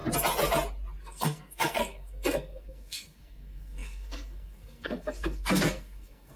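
Plastic toy horse figurines scraping and tapping on a tabletop as they are pushed into a Schleich toy horse stable, in a string of short rubs and clicks. About five and a half seconds in, the stable's plastic double doors are swung shut with a loud clack.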